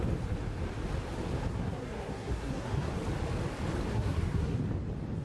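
Wind buffeting the microphone over the steady rush of sea water and waves, aboard a sailing yacht under way.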